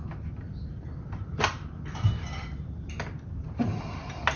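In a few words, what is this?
toy gun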